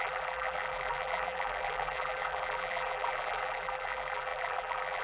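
Sound-decoder diesel locomotive engine running steadily, played through an HO-scale MTH model's small onboard speaker as part of its Proto-Sound start-up sequence. The sound is thin, with almost no bass.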